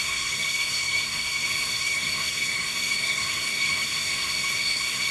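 InStyler MAX rotating hot iron's motor turning its barrel, a steady whine that holds one pitch throughout.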